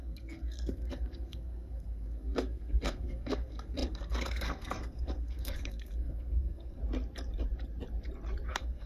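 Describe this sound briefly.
Close-up chewing of kimchi.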